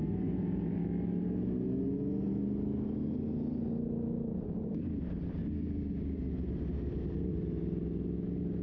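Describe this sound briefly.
Sport motorcycle engine heard from the rider's seat, accelerating and cruising.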